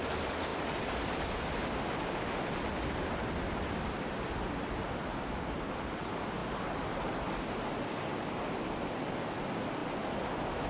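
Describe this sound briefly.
Ocean surf.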